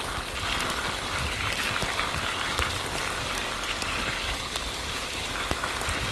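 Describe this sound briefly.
Steady crackling hiss of bicycle tyres rolling over crushed gravel under falling rain, with wind rumbling on the microphone.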